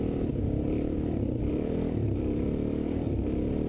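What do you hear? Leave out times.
Dirt bike engine running close to the bike-mounted camera, its pitch rising and falling as the throttle is worked along a twisting trail.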